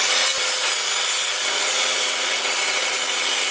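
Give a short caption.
Pallet wood strips knocking together as they are handled on a wooden bench.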